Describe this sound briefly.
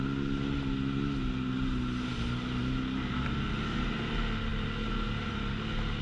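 CFMOTO CForce 625 ATV engine running while being ridden, its pitch rising and falling with the throttle.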